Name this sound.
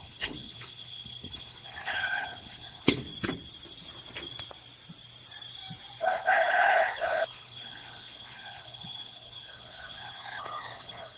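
rooster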